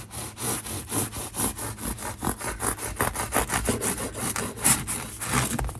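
Serrated bread knife sawing back and forth through a freshly baked white loaf on a wooden cutting board: a quick run of rasping strokes, several a second, that stops about five and a half seconds in.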